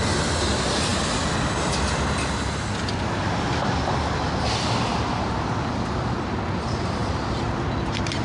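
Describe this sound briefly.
Neoplan electric trolleybus moving past amid street traffic.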